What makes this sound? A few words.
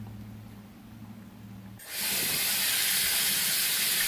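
water tap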